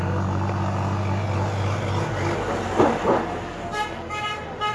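A motor vehicle's engine running steadily at first, then a vehicle horn honking in a quick series of short toots from about four seconds in. Two short loud sounds stand out about three seconds in.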